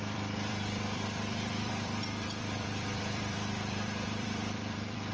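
Hydraulic forklift-tire press's pump motor running with a steady, even hum.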